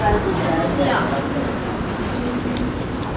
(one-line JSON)
{"title": "Fuxing St., Yonghe Dist., New Taipei City - Walking in the alley", "date": "2011-12-19 17:23:00", "description": "Walking in the alley, a small alley, Traffic Sound, Traditional Market\nZoom H4n + Rode NT4", "latitude": "25.01", "longitude": "121.52", "altitude": "15", "timezone": "Asia/Taipei"}